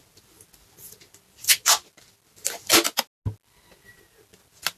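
Clear packing tape pulled off its roll and cut with scissors: two pairs of short rasping strips about one and a half and two and a half seconds in, then a couple of light clicks.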